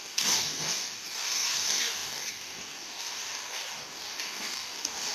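A person in a lifejacket jumping from balcony height into a swimming pool: one loud splash about half a second in, then water churning as they swim, with voices in the background.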